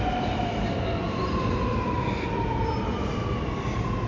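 Sydney Metro Alstom Metropolis train braking into the platform. Its motors give a whine in a couple of tones that fall slowly in pitch, over a steady low rumble.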